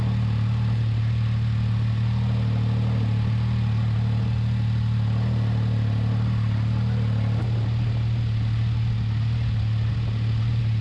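Can-Am Maverick X3's turbocharged three-cylinder engine idling steadily, heard from inside the cab; the sound fades out near the end.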